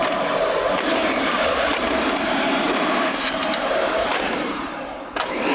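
Electrolux Trivac 1450 stick vacuum running while its plastic body is slammed against the ground: a steady motor whine with sharp knocks and plastic cracking about every second. Near the end the motor sound sags, then one hard hit.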